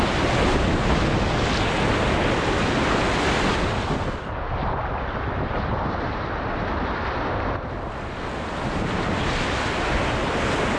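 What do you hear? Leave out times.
Loud rushing whitewater of a river rapid, with waves splashing over the bow of a whitewater kayak as it is paddled through, heard close up from the paddler's head-mounted camera.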